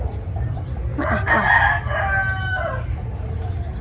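A rooster crowing once, starting about a second in and lasting about a second and a half, its last part drawn out and falling slightly, over a steady low rumble.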